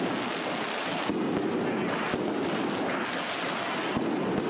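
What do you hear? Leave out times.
Fireworks display: a loud, dense, unbroken barrage of shells bursting.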